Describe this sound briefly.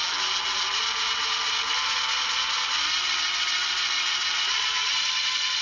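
DeWalt DCF840 20V brushless 1/4-inch impact driver running free without load, starting suddenly, its motor whine rising in distinct steps as the trigger is squeezed further. The stepped rise is the sign of a stepped speed trigger, whose wiper contact moves across separate steps on the board, rather than an infinitely variable trigger.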